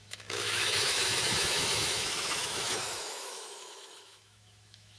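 Power drill with a hole saw cutting through black plastic drain pipe: a loud cutting noise for about two and a half seconds, then the drill winding down with falling pitch as the hole saw breaks through.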